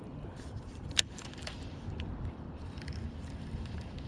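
Baitcasting reel being handled and reeled on a fishing boat: one sharp click about a second in, then a few fainter ticks, over a low steady rumble.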